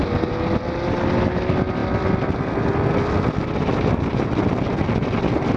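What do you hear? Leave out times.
Triumph Daytona 675's three-cylinder engine revving up again and again, its pitch climbing in steps as it runs through the gears, under heavy wind noise on a bike-mounted camera's microphone.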